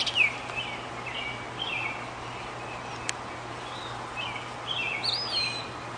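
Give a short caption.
Northern mockingbird singing over a faint steady hum.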